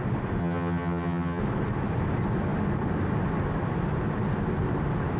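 Steady cabin noise of a 2002 Pontiac Grand Am cruising at highway speed: an even low hum of tyres on the road and the engine. It has no breaks or sudden sounds.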